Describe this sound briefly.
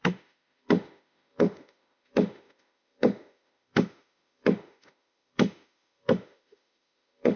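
Machete chopping into a fallen log for firewood.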